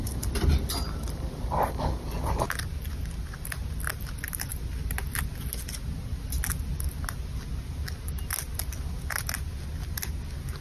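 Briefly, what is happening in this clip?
Chinchilla chewing carrot leaves: quick, irregular, crisp nibbling clicks over a low background rumble.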